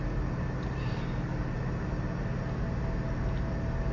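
Steady low hum and hiss of indoor room noise, even and unchanging.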